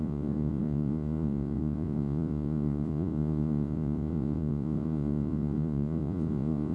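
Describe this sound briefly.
Steady, low-pitched cabin noise inside a Boeing 737-700 descending toward landing: the hum of its CFM56-7B turbofan engines mixed with airflow over the fuselage, unchanging throughout.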